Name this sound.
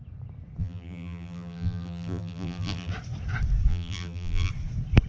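dog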